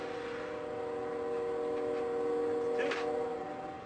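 A multi-tone horn sounding one long, steady chord that stops near the end.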